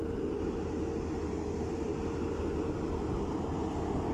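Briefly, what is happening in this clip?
Asphalt paver working as it lays hot mix: the engine and machinery give a steady, even drone with a constant hum.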